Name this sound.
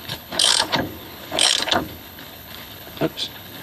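ratchet wrench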